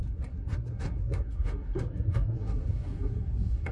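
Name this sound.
hand tool handling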